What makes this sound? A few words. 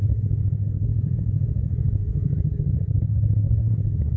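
motorcycle engine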